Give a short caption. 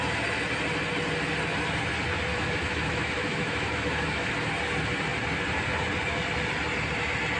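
Vertical band sawmill running steadily, its blade sawing a mahogany log into planks, a continuous loud machine noise with a steady hum.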